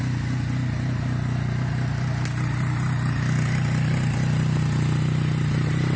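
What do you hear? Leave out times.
Yamaha Niken's 847 cc inline-three engine, breathing through an Arrow slip-on exhaust with its dB killer fitted, starts up and idles.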